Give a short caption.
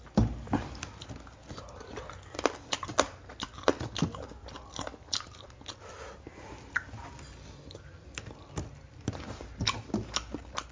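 Close-miked chewing and biting of chicken curry and rice eaten by hand, a quick irregular run of small crunches and clicks with a few louder crunches along the way.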